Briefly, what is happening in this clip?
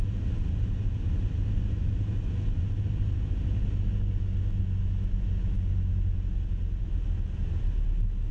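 Piper Archer's four-cylinder engine and propeller droning in the cabin on final approach.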